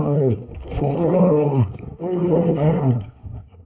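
Brown bears growling as they fight: three long, rough roars, each about a second long with short pauses between. They are the warning growls of a fight between two bears.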